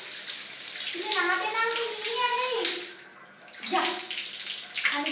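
Water from a tap or shower splashing steadily onto a tiled bathroom floor and over bathing birds, briefly stopping about three seconds in. Several long, level, pitched calls sound over the water.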